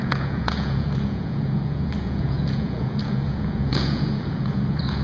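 Scattered light clicks of a table tennis ball bouncing and being tapped between points, a few about half a second apart and a sharper one about four seconds in, over a low steady hum.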